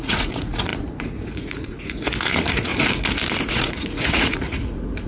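Small clear zip-lock plastic bag crinkling in irregular bursts as it is handled, loudest around the middle, stopping about four seconds in.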